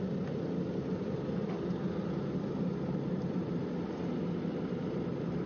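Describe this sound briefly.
Diesel engines of heavy-haul semi tractors running steadily, a low continuous drone with no break.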